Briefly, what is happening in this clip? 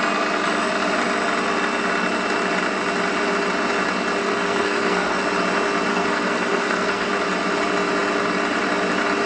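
Warco WM180 metal lathe running steadily at speed, its chuck spinning a 12mm steel bar for turning, with a steady whine.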